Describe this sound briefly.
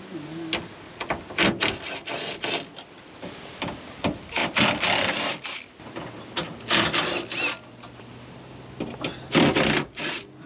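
Cordless power driver with a socket spinning out the bolts that hold a sunroof frame to a truck roof, in a series of short whining bursts with brief pauses between them.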